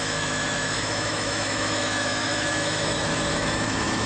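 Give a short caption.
Electric paper shredder motor running with a steady whirring drone that grows slowly louder.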